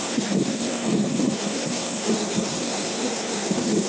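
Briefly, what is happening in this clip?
Steady rushing machinery noise from a spiral pipe welding line, with a thin high whine running alongside it.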